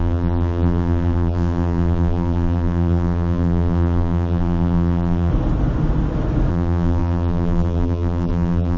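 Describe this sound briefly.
Steady low engine and road rumble inside a vehicle's cabin while driving along at a constant speed.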